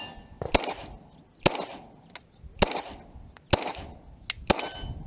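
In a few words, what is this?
pistol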